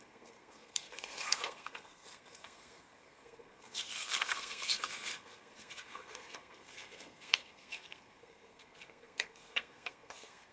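Origami paper handled and creased by hand, quietly: a short rustle, a longer rustle about three and a half seconds in as the sheet is turned over, then a few light ticks and taps as the folds are pressed.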